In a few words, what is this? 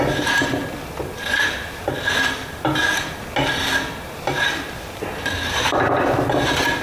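file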